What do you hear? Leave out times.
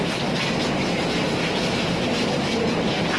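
A duster rubbing over a whiteboard chart, erasing marker writing: faint, repeated short wiping strokes.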